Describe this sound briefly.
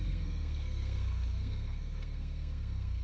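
Jeep Cherokee XJ engine running at low speed under load as the 4x4 crawls over rocks.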